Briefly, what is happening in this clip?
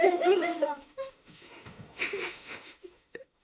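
Girls laughing and squealing while play-wrestling.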